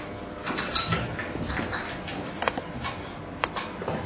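Glass laboratory vessels being handled on a table: several separate clinks and knocks, a few of them with a short glassy ring.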